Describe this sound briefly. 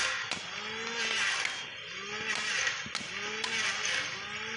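A curved machete striking and splitting green bamboo.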